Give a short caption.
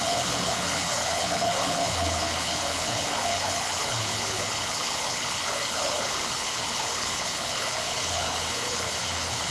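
Pork chops frying in oil in a skillet: a steady sizzle.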